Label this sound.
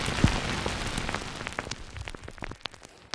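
noise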